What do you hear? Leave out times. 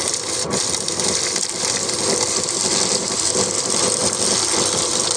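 Stick (MMA) arc welding on sheet metal with a 1.6 mm electrode, powered by an old HSE 150T transformer welder set to 50 amps: the arc crackles and sizzles continuously, with a steady hum beneath it.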